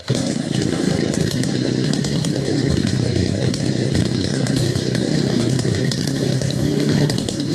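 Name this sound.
brush cutter engine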